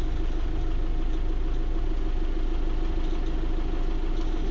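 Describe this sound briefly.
Off-road vehicle engine idling steadily.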